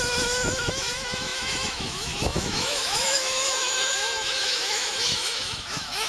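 Small engines of several radio-controlled off-road buggies buzzing at a high pitch that rises and falls as they race, with a single knock about two and a half seconds in.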